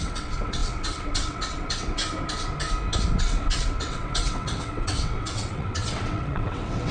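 Rhythmic machine noise: a fast, even chatter of short hissy beats, about three to four a second, over a steady high whine and a low rumble. The beats stop about six seconds in.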